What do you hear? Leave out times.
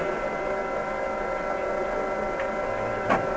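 Traffic heard from inside a stopped car, over a steady mechanical hum.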